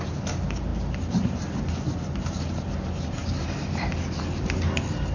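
Chalk writing on a blackboard: a string of short, quiet scratches and light taps as letters are written out.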